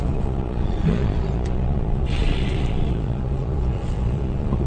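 Steady low rumble of a car heard from inside the cabin, with a brief soft hiss about two and a half seconds in.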